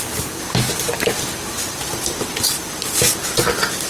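Hard plastic action-figure parts clicking and tapping as a Transformers figure is handled, has an accessory fitted and is stood on a table: one sharp click about three-quarters of a second in, a lighter one soon after, and a few quick clicks near the end.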